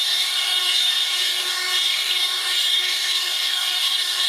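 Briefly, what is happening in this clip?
Proxxon mains-powered rotary drill in a pantograph engraver running at steady speed, its D-cutter milling nickel silver sheet: a constant high-pitched whine.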